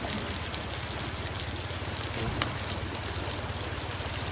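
Small whole fish sizzling in a wok over a wood fire: a steady hiss scattered with fine crackles.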